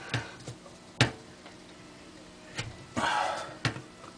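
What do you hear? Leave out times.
Crumpled paper balls being handled and pushed down onto nails in a board: a few sharp taps and clicks, and two longer crunching rustles of paper.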